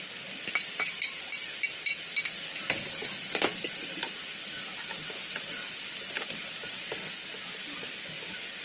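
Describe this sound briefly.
Pad see ew of wide rice noodles, chicken and greens sizzling in an electric skillet as it is stir-fried.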